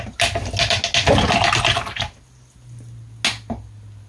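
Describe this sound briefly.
Handling noise on a work desk.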